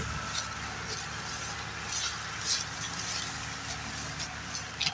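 Farm tractors' diesel engines running steadily as they pull a heavily loaded sugarcane trolley, with a short low thump right at the start.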